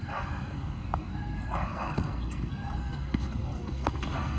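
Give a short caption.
Open-air ambience of a cricket ground with faint distant voices and scattered light clicks.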